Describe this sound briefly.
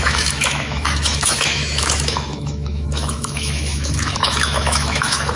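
A dog chewing raw meat, with wet smacking, licking and slurping of its lips and jaws, over a low steady hum.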